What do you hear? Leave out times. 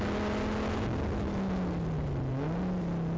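Sports car engine heard from a camera mounted outside on the car, lapping a race track.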